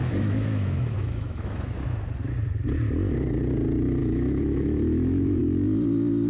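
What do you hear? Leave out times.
Dirt bike engine heard close from the bike itself, revving up and dropping back again and again as the throttle is opened and closed while riding, with several short dips in level.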